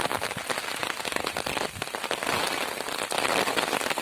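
Rain falling on shallow floodwater: a dense, even hiss of many small drops, a little louder for a second or so past the middle.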